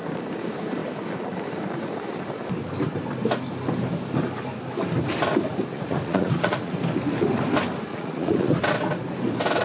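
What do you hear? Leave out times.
Wind buffeting the microphone over choppy water, with water rushing and splashing around a boat under way.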